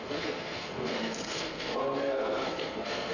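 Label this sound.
male speech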